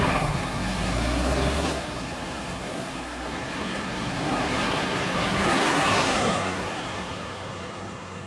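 Honda CBR1000RR Fireblade's inline-four engine accelerating away and fading into the distance. Another vehicle passes close by about six seconds in.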